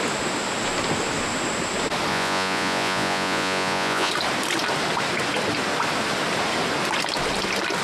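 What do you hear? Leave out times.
Water trickling and pouring.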